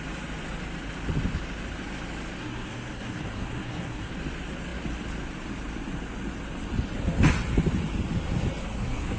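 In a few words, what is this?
car horn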